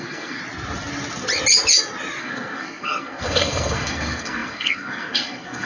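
Cockatiels in an aviary: two sharp chirps in quick succession, the loudest sounds, then about a second of wing flapping and splashing from a cockatiel bathing in a shallow water tray, with a couple of faint chirps after.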